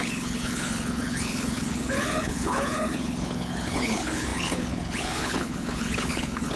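Electric RC cars running, their motors whining in short rising bursts over a steady low hum, with a few sharp clicks.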